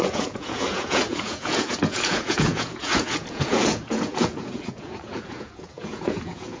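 Crumpled newspaper crinkling and cardboard flaps scraping as a small cardboard mailing box stuffed with newspaper is folded and pressed shut, with a few sharp knocks of the box on the bench. The rustling is busiest in the first half and quieter after.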